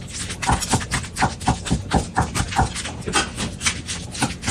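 Chef's knife chopping grilled chicken on an end-grain wooden cutting board: quiet, quick knocks of the blade against the wood, about four a second.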